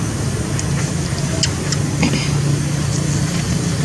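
Steady low hum, like a distant running engine, with two short sharp clicks about one and a half and two seconds in.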